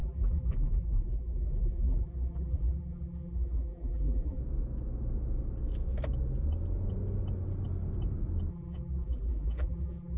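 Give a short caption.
Inside a car's cabin.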